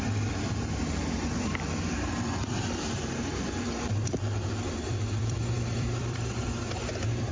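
Coin-operated car-wash vacuum running continuously while a car's rubber floor mats and carpet are vacuumed: a loud, steady low hum under an even rushing hiss.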